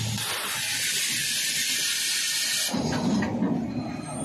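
Injection molding machine working through its cycle: a loud steady hiss for about three seconds. Then the hiss drops away and a lower mechanical rumble with a couple of sharp clunks comes in as the mold opens and the robot arm drops in. A short hiss returns near the end.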